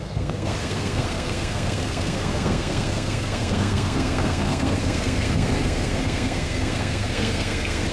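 Steady rush of running water, even and unbroken.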